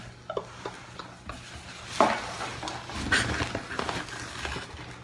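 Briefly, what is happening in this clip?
Cardboard shipping box being handled and pulled open: flaps rustling and scraping.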